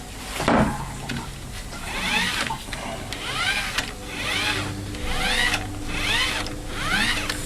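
A sharp knock about half a second in, then a squeaky whir that rises and falls in pitch about once a second as the freshly oiled drive mechanism of a Samsung DVD-P181 is worked back and forth by hand.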